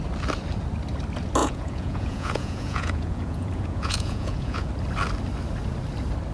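A man chewing a whole egg, shell and all: the eggshell cracks and crunches between his teeth in short, uneven bites, about one a second, the sharpest about one and a half seconds in. A steady low rumble runs underneath.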